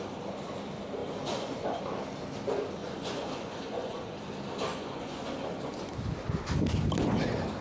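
A Radical Outer Limits bowling ball is released and lands on the lane with a thud about seven seconds in, then starts rolling with a low rumble. Before that, only quiet room tone.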